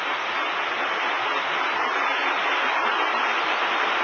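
Steady, even mechanical noise of a W & H tilt-tray sortation conveyor running.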